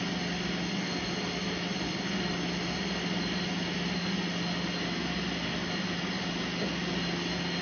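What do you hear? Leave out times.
Electric countertop blender running steadily as it purées a thick fruit-and-vegetable smoothie.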